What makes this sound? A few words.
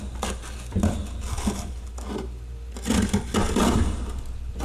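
ice scraping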